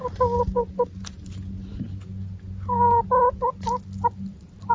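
A hen clucking in short runs of low clucks: a few near the start, a longer run of about seven around three seconds in, and a few more near the end.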